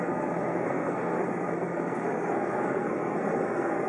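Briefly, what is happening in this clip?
Steady cabin noise of an Airbus A330 airliner in flight, heard from a window seat by the wing: the even rush of the twin jet engines and the airflow.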